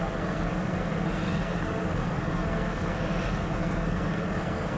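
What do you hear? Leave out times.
Steady low machine hum with a rumble, holding several fixed low tones and not changing throughout; no distinct clicks from the spanner stand out.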